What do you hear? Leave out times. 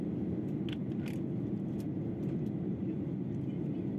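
Steady roar of a Boeing 737 airliner's engines and airflow heard inside the passenger cabin.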